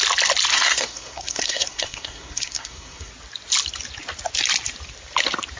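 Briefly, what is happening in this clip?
Bare hands digging and scooping through wet mud, giving faint, irregular squelching and scraping in short bursts.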